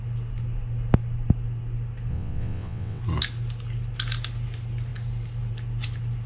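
A thin metal tool clicks and scrapes against a Penn Spinfisher 5500SS spinning reel as it is worked at a stuck part. Two sharp clicks come about a second in, and a few brief scrapes follow, over a steady low hum.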